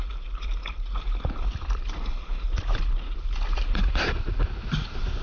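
Seawater splashing and rushing around a surfboard close to the camera as the board is paddled and then picks up a wave, with a steady low rumble of wind on the microphone. The splashing grows busier about halfway through.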